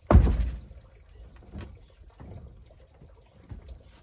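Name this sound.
millstone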